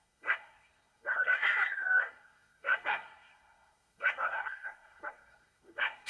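A dog barking: a run of short barks, with one longer, wavering bark about one and a half seconds in. A single sharp crack comes near the end.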